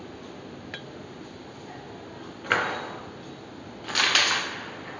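Carrom striker shots on a carrom board: a faint tick about half a second in, then a sharp flick-and-hit about two and a half seconds in and another with several quick knocks a second and a half later, each trailing off briefly as striker and coins slide across the board.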